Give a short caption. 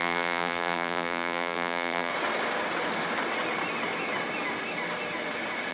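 Model freight train running on its track, a steady rolling noise, with short pitched tones coming and going over it.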